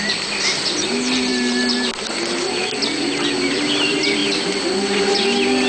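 Mixed choir humming soft, sustained chords at a few steady pitches, with pauses between the held notes. Small birds chirp throughout, and there is a single sharp click a little before halfway.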